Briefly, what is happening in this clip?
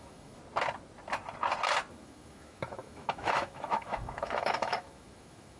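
Metal hand tools clinking and clattering in repeated bursts as they are rummaged through and tried one after another in search of the right size.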